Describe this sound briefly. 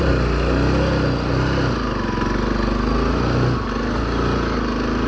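Motorcycle engine running as the bike is ridden over a rough, broken track, its note rising and falling with the throttle.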